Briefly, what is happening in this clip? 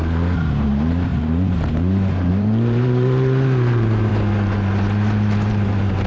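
Arctic Cat 1100 Turbo snowmobile's turbocharged three-cylinder four-stroke engine running at speed through an MBRP exhaust.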